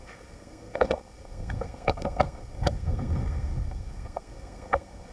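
A player's movement: a cluster of irregular clicks and crunches, from footsteps on debris and dry twigs, about a second in. A low rumble of handling or wind on the body-worn microphone follows, then a couple of lone clicks.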